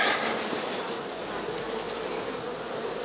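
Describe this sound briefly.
Buckfast honeybees buzzing steadily around an opened hive.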